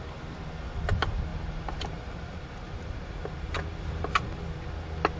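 Steady low hum with a few sharp clicks and ticks scattered through it.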